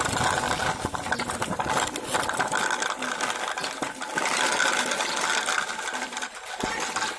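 Plastic toy tractor and trailer pushed by hand over gritty dirt, their wheels and bodies rattling and clicking continuously.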